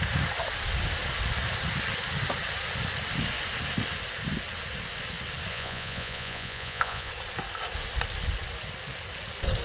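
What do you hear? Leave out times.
Oil and red chili powder sizzling on a hot round griddle pan, stirred with a wooden spoon.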